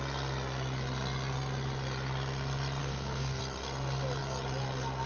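Diesel tractor engine running steadily, an unbroken low drone.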